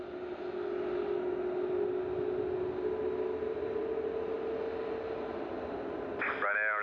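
Airbus A380's jet engines running at taxi power, a steady whine and rush whose tone rises slightly in pitch midway through.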